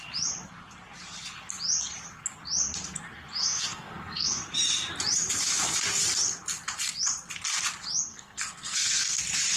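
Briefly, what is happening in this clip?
A small bird chirping over and over in the background.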